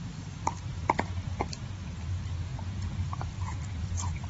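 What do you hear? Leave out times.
Siberian husky gnawing and chewing a raw steak bone: irregular short crunches and clicks.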